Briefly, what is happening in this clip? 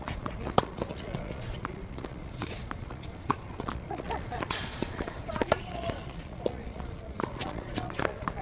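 Tennis balls struck with rackets and bouncing on a hard court during a rally: sharp pops at uneven intervals over a steady low hum.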